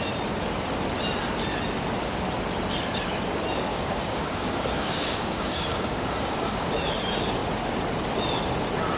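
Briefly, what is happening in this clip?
Outdoor nature ambience: a steady high-pitched insect drone with many short bird chirps scattered throughout, over an even background rush.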